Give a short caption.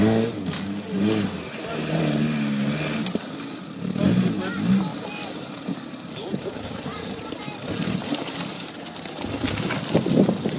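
Small off-road 4x4 engine revving up and down in uneven spurts as it crawls up a rocky slope, with people talking over it.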